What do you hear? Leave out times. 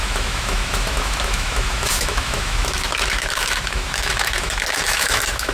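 Foil packet of instant miso soup being crinkled and torn open by hand.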